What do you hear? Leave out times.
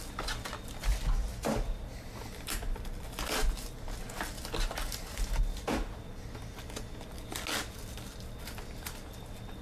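Sealed cardboard trading-card boxes and their plastic wrap being handled and torn open, with foil card packs rustling as they come out: a string of short crinkles, taps and clicks.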